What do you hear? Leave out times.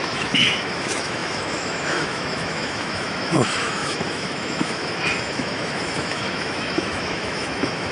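Steady insect chorus, an even high drone, with scattered short knocks and taps of footsteps and a walking stick on stone steps.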